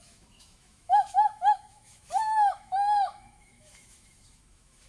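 An animal's calls: three short, quick pitched calls a little after a second in, then two longer arched calls, each rising and falling slightly in pitch.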